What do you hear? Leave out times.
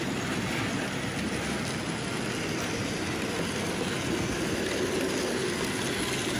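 Model freight train of high-sided open wagons rolling along the track: a steady, fine rattling clatter of small wheels on the rails.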